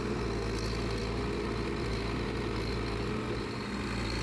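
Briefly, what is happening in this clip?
Diesel engine of an L&T Case backhoe loader running steadily under work, its speed stepping up and down several times.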